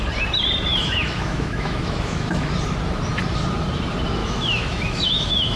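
A bird singing the same short phrase of quick, falling chirps twice, once near the start and again near the end. A single sharp click, the loudest sound, comes a little before halfway, over a steady low background rumble.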